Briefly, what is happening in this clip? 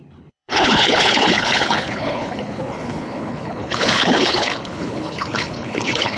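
Water splashing and churning as a hooked spiny dogfish shark is reeled to the side of the boat.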